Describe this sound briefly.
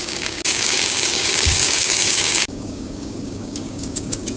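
Close-up eating sounds: a plastic wrapper crinkling, a fork clicking on a paper tray and the chewing of corn chapssal-ppang, in scattered sharp clicks and crackles.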